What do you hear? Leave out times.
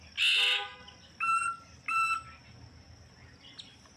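Caged green leafbird (cucak ijo) calling in short, separate bursts.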